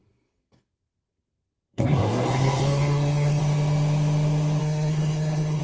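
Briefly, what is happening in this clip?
DeWALT DW735 thickness planer switched on for a test run with its new helical cutter head, inserts not yet fitted.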